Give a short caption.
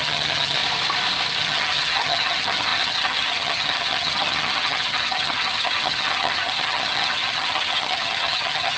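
Flour-coated chicken pieces deep-frying in hot oil in a wok: a steady, dense sizzle with fine crackling.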